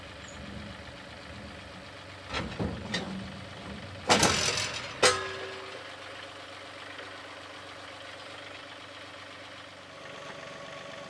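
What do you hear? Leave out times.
John Deere 2038R compact tractor's three-cylinder diesel running steadily while its loader pallet forks slide under a steel landscape rake on a trailer deck and lift it off.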